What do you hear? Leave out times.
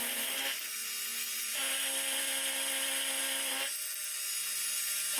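Warco milling machine running.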